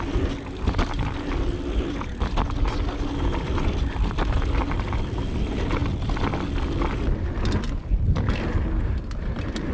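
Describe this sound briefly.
Mountain bike riding fast down a dirt flow trail, heard from a camera on the rider: wind rushing over the microphone, tyres rolling on dirt, and the bike clicking and rattling over bumps.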